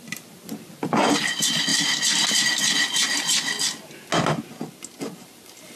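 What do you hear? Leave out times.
A metal saucepan and its lid clattering and scraping on an electric stove, with many scattered clicks and knocks.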